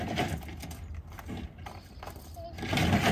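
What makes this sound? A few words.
toy car wheels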